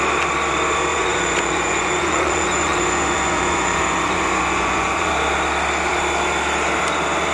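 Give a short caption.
Case 1107 EX single-drum road roller's diesel engine running steadily under load as the compactor drives over loose soil, heard up close.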